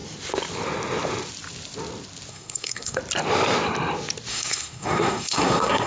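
Close-miked mouth sounds of eating soft gummy candy: scattered wet clicks and smacks, with a louder cluster near the end as a gummy goes into the mouth to be bitten.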